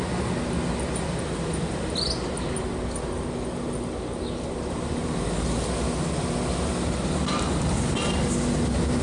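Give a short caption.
Steady low rumble of a running engine, its pitch shifting up and down now and then.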